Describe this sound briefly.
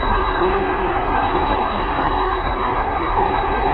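Boeing 747-400ER freighter's four turbofan engines running at taxi idle: a steady rushing jet noise with a constant high whistle.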